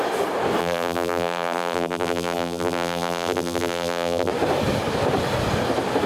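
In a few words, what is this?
freight train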